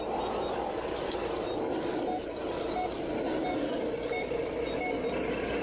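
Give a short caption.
Radio-controlled model JCB backhoe loader and tipper truck running: a steady mechanical whir of small motors.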